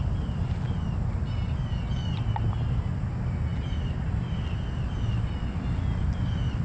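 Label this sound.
vehicle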